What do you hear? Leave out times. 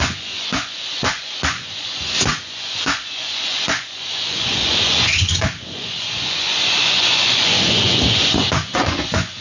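Latex balloons bursting one after another as a shop vac sucks them in.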